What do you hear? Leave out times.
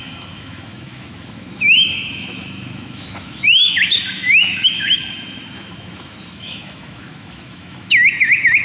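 Common iora (Aegithina tiphia) calling.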